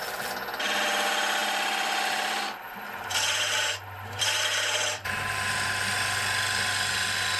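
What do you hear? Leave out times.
Small wood lathe running while a turning tool cuts a black locust handle: a steady hiss of the cut over the hum of the lathe motor.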